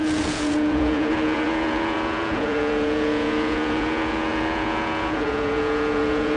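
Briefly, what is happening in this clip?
Acura prototype race car's V8 engine heard on board at full throttle, its pitch stepping up and dropping back with each upshift.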